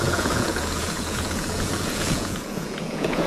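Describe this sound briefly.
Cube electric mountain bike rolling fast down a bumpy dirt trail: tyre rumble over roots and ruts with constant small rattles and knocks from the frame and chain, and wind on the microphone.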